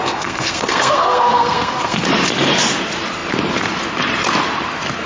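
Tennis rally on an indoor hard court: racket strikes on the ball and ball bounces as a string of sharp pops at uneven intervals, with players' footsteps on the court.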